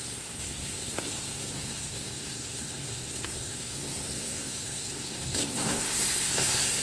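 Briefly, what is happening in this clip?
Spiced curry paste with paneer and potatoes sizzling in a steel kadai over a gas flame.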